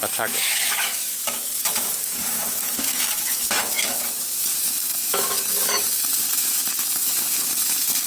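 Tomahawk steak sizzling as it sears under the glowing ceramic burners of a 1650 Fire Pro overhead grill, a steady hiss, with a few sharp metal clicks about three and a half and five and a half seconds in as the grill grate is moved with the lifter.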